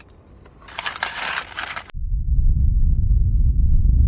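A crisp crunch about a second in as a chocolate chip cookie is bitten. From about two seconds a sudden loud low rumble, the phone's microphone being jostled by hand, is the loudest sound.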